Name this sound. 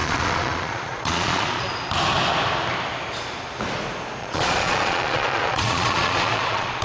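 basketball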